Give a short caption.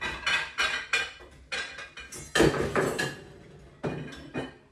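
Clattering of dishes and metal utensils: a string of clinks and knocks.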